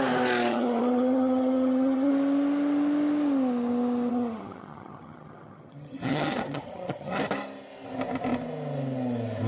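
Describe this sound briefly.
2015 Jaguar XE S's supercharged 3.0-litre V6 at full throttle: two hard acceleration runs, the exhaust note climbing steadily in pitch and cutting off sharply at the top of each.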